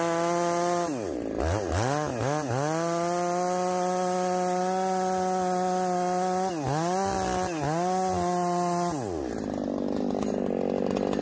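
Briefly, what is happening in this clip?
Ported Husqvarna 288 two-stroke chainsaw cutting a log on a freshly sharpened chain, its rakers at the stock hardwood setting. It revs in a series of short throttle blips.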